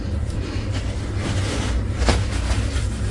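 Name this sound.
plastic bottle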